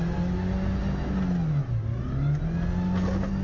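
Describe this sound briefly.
Off-road vehicle's engine running at low revs.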